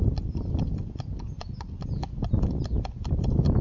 Dyrehaven horseshoe waltzer
The Dyrehaven hosts a lot of very old trees, a flock of freely straying deer and some waltzer dancing horses.
Region Hovedstaden, Danmark